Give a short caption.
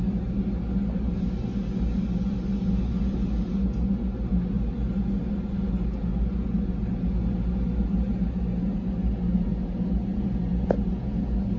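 Steady low hum of a RatRig 3D printer running while it probes the bed.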